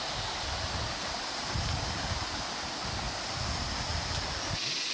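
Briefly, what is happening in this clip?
Steady rushing outdoor noise of flowing water and foliage, with thin high steady tones fading in and out.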